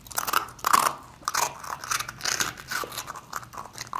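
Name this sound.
dog chewing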